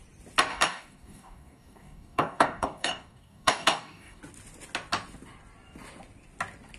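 Sharp metal clinks and knocks, in pairs and small clusters, as the small steel parts of an electric hand planer's blade assembly (blade holder, bolts) are handled and set down on a wooden workbench during a blade change.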